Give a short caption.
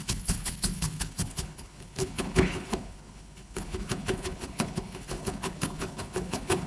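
A felting needle stabbing wool into a foam felting mat, over and over.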